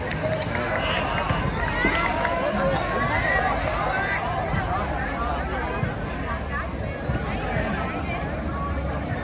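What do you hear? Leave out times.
A volleyball being struck by hands during a rally.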